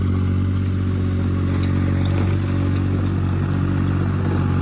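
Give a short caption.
Vermeer CTX100 tracked mini skid steer running as it drives over the dirt.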